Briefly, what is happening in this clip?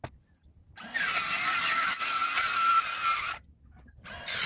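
Circular saw cutting a sheet of 3/4-inch marine plywood along a guide rail.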